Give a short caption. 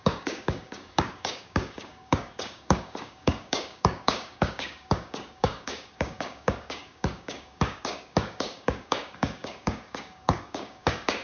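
Soccer ball being juggled.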